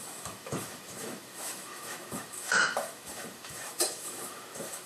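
Spatula stirring a crumbly almond-meal and butter crust mixture in a stainless steel bowl: soft scraping with a few light knocks of the spatula against the bowl, the clearest just under three seconds in and another at four seconds.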